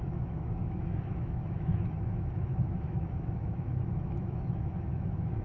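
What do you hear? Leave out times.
Inside a car at motorway speed: a steady low rumble of road and engine noise.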